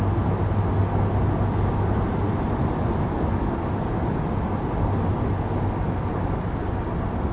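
Steady engine and tyre-on-road noise inside a car's cabin while it drives at speed on a highway, with a low hum that is strongest in the first few seconds. The noise swells briefly near the end.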